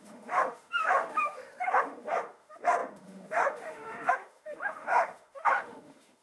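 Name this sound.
dog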